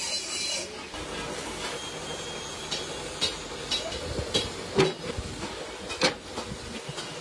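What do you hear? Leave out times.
Pan-casting foundry sounds.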